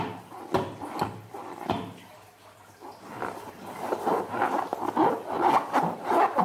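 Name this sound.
slime balloon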